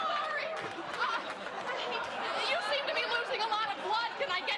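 Several voices crying out at once: a man yelling in pain and women shrieking and exclaiming over each other, with no clear words.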